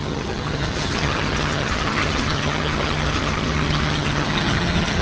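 Steady rushing of a shallow rocky mountain stream, with a low rumble of wind on the microphone. It cuts off suddenly near the end.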